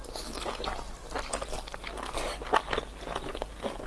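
Close-miked chewing and crunching of a crisp pan-fried pastry, in many short uneven crackly bites and mouth sounds, over a steady low hum.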